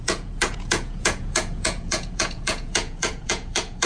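Soft mallet tapping a drift to drive a Brompton folding bike's hinge pin: quick, evenly spaced blows, about three or four a second.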